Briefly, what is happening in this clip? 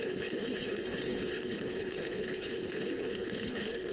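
Stick-welding arc running over a steady hum.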